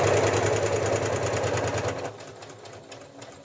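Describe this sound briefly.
Janome sewing machine with a walking foot stitching through layered fabric at a fast, even pace.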